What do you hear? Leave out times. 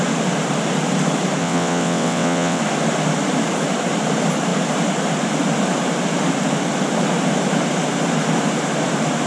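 Steady rush of a small trout stream running over rocky riffles.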